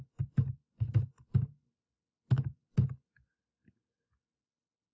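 Computer keyboard being typed on: a quick run of keystrokes for the first second and a half or so, then two more single strokes about a second later.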